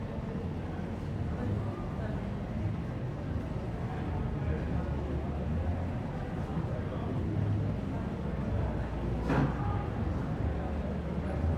Restaurant La Dédicace, water discharge in the street, crowds at other bars, chimes, Rue Laplace, Paris, France - 10pm bells, bar opposite plays Buena Vista Social Club's "Chan Chan"
France métropolitaine, France, 18 June 2022